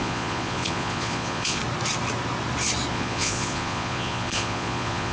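Edsyn DS017LS Soldapullt desoldering pump being worked by hand: several light plastic clicks and short rustles as its plunger is handled, then one sharp, louder click near the end.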